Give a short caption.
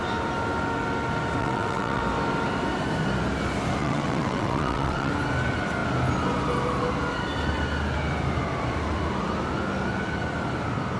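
City traffic rumbling steadily.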